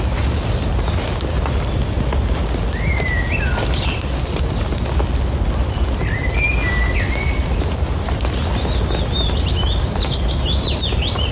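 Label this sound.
bird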